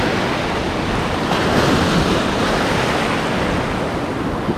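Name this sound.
surf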